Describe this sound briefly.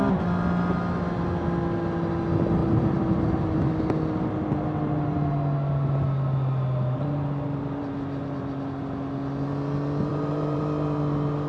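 Triumph Street Triple RS's 765 cc three-cylinder engine running through its stock exhaust while riding at speed. The engine note holds steady in stretches and steps up and down in pitch a few times, with wind rush over the helmet-mounted microphone.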